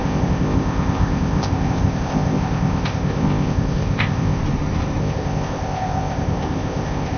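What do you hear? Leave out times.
Interior running sound of a 1995 Nissan Diesel RM route bus: its FE6 six-cylinder diesel engine drones steadily under the floor, with road and body rattle from the cabin.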